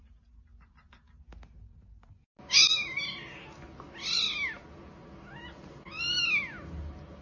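Kitten meowing three times, short high calls about a second and a half apart, each rising then falling in pitch; the first, about two and a half seconds in, is the loudest.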